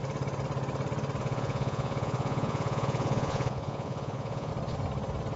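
A motor engine running steadily with a fast, even throb. It changes tone and drops a little in level at a cut about three and a half seconds in.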